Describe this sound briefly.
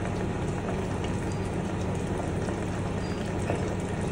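Lidded aluminium pot of carrots simmering on a gas burner: a steady low hiss and hum with faint, scattered bubbling pops.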